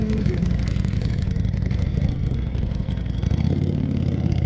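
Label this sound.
motorcycle engine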